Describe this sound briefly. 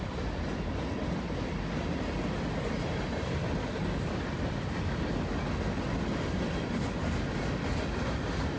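Freight cars of a long mixed manifest train rolling past.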